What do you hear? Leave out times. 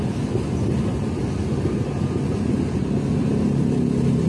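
UD Quester truck's diesel engine running on the road, heard from inside the cab as a steady low drone mixed with road rumble.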